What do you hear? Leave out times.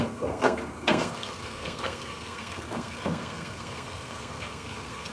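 Kitchen clatter.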